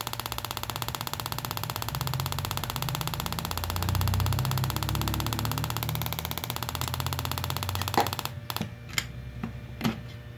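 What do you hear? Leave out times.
Stick ignition coil from a KTM 1190 Adventure firing a spark plug in a bench test jig.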